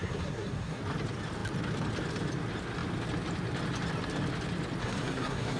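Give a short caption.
Steady engine and road noise heard from inside a moving vehicle, a low hum that holds even, with a few faint clicks and rattles.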